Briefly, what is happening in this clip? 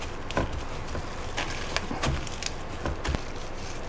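Plastic cling wrap crinkling and rustling in short, irregular crackles as a fish fillet is rolled up tightly in it by hand.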